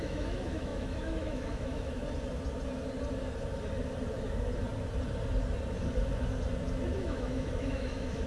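Steady low rumble of city street traffic, with faint voices of people around.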